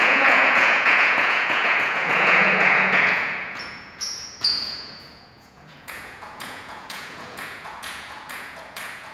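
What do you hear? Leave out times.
Table tennis ball clicking sharply on the table and bats in a run of evenly spaced ticks.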